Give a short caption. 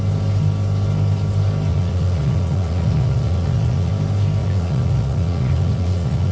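Beko bPRO500 washing machine's empty drum spinning at a steady speed during its calibration cycle.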